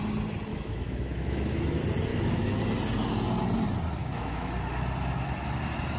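Double-decker coach bus driving past on a city street: engine and tyre noise that swells to its loudest about two and a half to three and a half seconds in as it passes, then eases off as it moves away.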